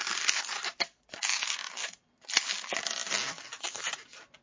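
Latex modelling balloon rubbing and twisting under the fingers while a pinch (ear) twist is pulled up and locked. It comes in three spells of rasping with short breaks about one and two seconds in, and dies away near the end.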